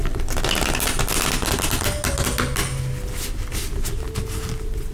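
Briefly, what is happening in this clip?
A deck of cards being shuffled by hand.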